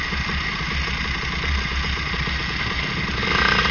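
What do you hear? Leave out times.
Racing kart's engine heard from on board while lapping.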